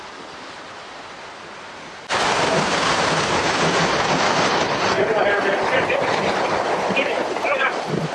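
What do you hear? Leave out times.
Swift current rushing and splashing against a jon boat's hull as it is pushed upstream through a concrete culvert.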